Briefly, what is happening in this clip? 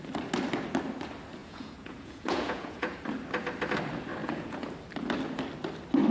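Scattered shoe taps and footsteps on a hardwood gym floor, echoing.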